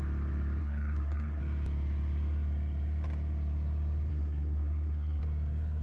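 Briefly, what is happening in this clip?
25 hp Parsun outboard motor running steadily with the boat under way, a constant low drone with a few faint clicks over it.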